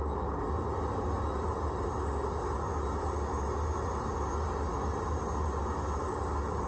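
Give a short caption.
Siemens-Duewag U2 light-rail car standing still, giving off a steady low hum and rushing noise.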